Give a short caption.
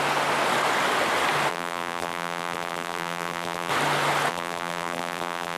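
Shallow forest creek running over rocks.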